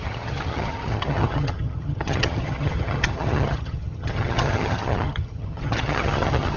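Mountain bike riding fast down a dirt trail: wind buffeting the microphone and a steady rumble of tyres on dirt, with scattered clicks and rattles from the bike and a few short lulls.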